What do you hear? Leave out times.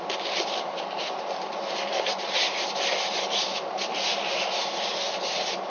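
Paper towel rubbing and rustling over a freshly oiled wooden knife handle and blade, wiping off the excess tung oil in a run of short, irregular strokes.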